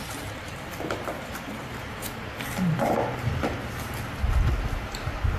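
Small macaques eating fruit slices from a plastic plate: faint clicks and rustles, a short rising sound about two and a half seconds in, and low thumps near the end.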